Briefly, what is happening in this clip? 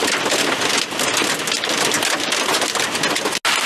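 A hailstorm: heavy rain and hail falling on grass, paths and paving, a dense steady hiss full of sharp little hits. It breaks off for an instant a few times.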